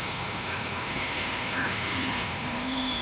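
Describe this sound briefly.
A steady, high-pitched insect chorus drones throughout.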